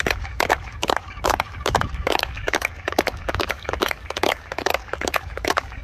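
Sharp hand claps, irregular and several a second, echoing off the stepped stone walls of an open plaza, over a steady low rumble.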